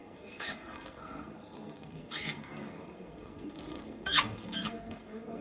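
Young white rats squeaking, about four short sharp squeaks with the loudest about four seconds in, as they jostle over a biscuit.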